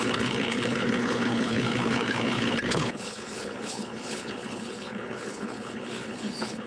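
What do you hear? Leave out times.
Electric cement mixer running with a steady mechanical hum.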